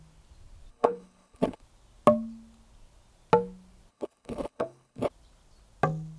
hoscheid, sound object, erdxylophon
At the Hoscheid Klangwanderweg - sentier sonore. A Sound object by Michael Bradke entitled Erdxylophon. The object consists of a wooen ground construction in the center of two benches. on top of the construction are tuned, wooden panels that can be played with two sticks. Its an outdoor instrument.
Hoscheid, Klangobjekt, Erdxylophon
Auf dem Klangwanderweg von Hoscheid. Ein Klangobjekt von Michael Bradke mit dem Titel Erdxylophon. Das Objekt besteht aus einer hölzernen Bodenkonstruktion in der Mitte von zwei Bänken. Auf der Konstruktion sind gestimmte hölzerne Elemente, die mit zwei Stöcken gespielt werden können.
Mehr Informationen über den Klangwanderweg von Hoscheid finden Sie unter:
Hoscheid, élément sonore, xylophone du sol
Sur le Sentier Sonore de Hoscheid. Un objet sonore intitulé le xylophone du sol créé par Michael Bradke.
Hoscheid, Luxembourg, 3 June, 18:51